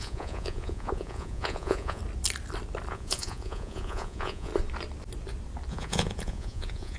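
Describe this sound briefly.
Close-miked chewing of fried Maggi noodles, full of wet mouth clicks and smacks.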